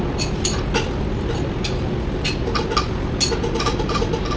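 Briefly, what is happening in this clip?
Light metallic clinks and taps of hand tools on metal, irregular and scattered, over a steady low workshop hum.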